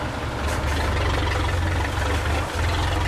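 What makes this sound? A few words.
truck engine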